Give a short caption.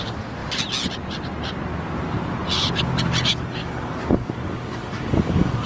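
Gulls giving short, harsh cries in several quick runs as they hover close, over steady wind noise on the microphone with a few low buffets.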